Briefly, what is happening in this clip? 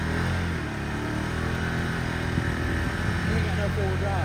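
Side-by-side UTV engine pulling the machine through a deep mud hole, its pitch rising and falling as the throttle is worked.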